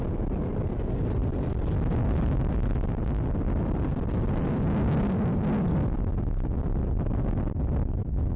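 WWII propeller warbirds flying low overhead, a loud engine drone that swells as one passes about four and a half to five and a half seconds in, with heavy wind buffeting on the microphone.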